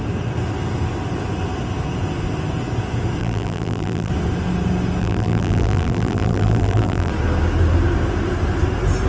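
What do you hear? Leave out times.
Atlanta airport Plane Train, an automated underground people mover, heard from inside a moving car: a steady low rumble and running noise with faint steady whine tones.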